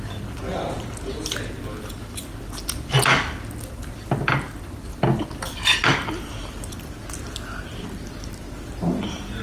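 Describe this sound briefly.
Metal forks clinking and scraping against ceramic plates in short, scattered knocks.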